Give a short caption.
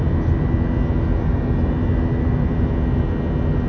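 Jet airliner cabin noise in flight, heard from a window seat: a steady rushing noise with an even engine hum and a few held tones, unchanging throughout.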